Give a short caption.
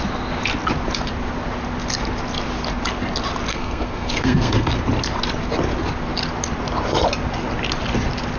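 Two people chewing and eating chicken curry and rice with their fingers: irregular wet lip smacks and mouth clicks.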